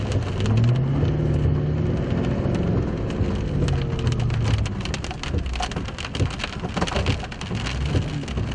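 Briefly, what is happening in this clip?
Heavy rain striking a vehicle's roof and windshield, a dense, steady patter of drops.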